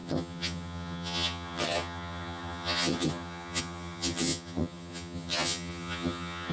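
Mahjong tiles clicking and clacking as they are drawn, set down on the felt table and knocked against each other in the players' hands: sharp, irregular clicks, a few much louder than the rest.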